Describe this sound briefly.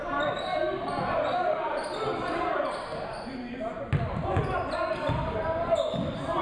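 Basketball being dribbled and bounced on a hardwood gym floor during a game, with players' and spectators' voices echoing around a large hall.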